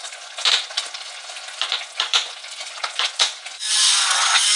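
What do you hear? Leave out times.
Immersion hand blender running in a stainless steel pot, puréeing soft-boiled potatoes; its motor pitch wavers up and down as it churns.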